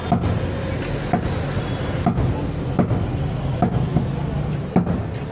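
Butcher's cleaver chopping goat meat and bone on a wooden block: sharp knocks about once a second, over a steady background hum.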